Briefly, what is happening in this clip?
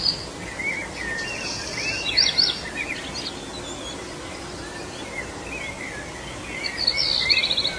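Small birds chirping and singing in short scattered phrases.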